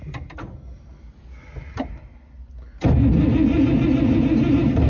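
A few faint clicks, then about three seconds in the International Harvester tractor's engine starts abruptly and runs on steadily. It is a start after the tractor has sat unused for a day.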